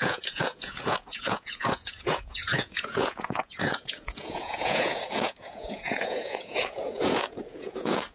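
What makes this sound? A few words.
ice chewing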